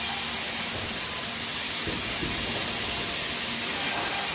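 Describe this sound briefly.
Circular-saw edger (refiladeira) with automatic outfeed running: a steady, loud hiss of machinery.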